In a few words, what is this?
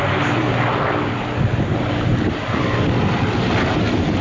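propeller aircraft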